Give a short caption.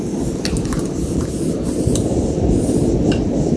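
Hunter Mayfair ceiling fan running: a steady low rush of the motor and spinning blades, with a few faint ticks scattered through.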